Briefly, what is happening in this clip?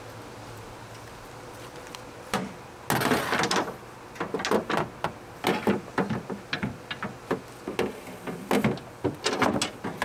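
Anchor poles being handled in an aluminum jon boat: a run of sharp knocks and clatters as the poles strike the hollow aluminum hull and are set into their holders.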